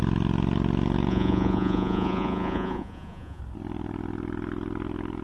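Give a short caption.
Motorbike engine running steadily.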